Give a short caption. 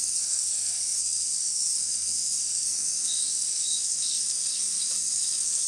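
Dense, steady chorus of cicadas, an even high-pitched hiss.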